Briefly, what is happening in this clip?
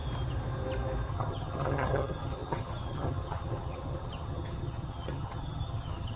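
Steady high-pitched chorus of insects.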